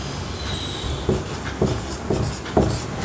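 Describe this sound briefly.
Dry-erase marker writing a word on a whiteboard: a run of short scratchy strokes and taps.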